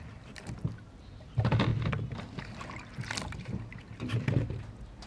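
Water splashing and sloshing in a stainless steel bowl as peeled bananas are washed by hand, in several irregular bursts, the loudest about one and a half seconds in.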